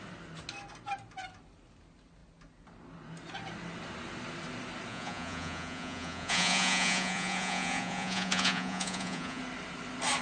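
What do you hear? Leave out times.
Large-format inkjet printer running a test print: a steady machine hum.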